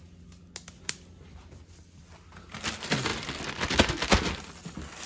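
A plastic zip-top bag holding sand crinkles and rustles as it is handled, in a dense burst from about two and a half to five seconds in, after a few light clicks near the start.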